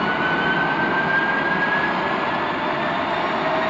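Jet engine running up on a test bed: a steady roar with a whine that climbs slowly in pitch as the engine spools up, and a second, lower whine joining near the end.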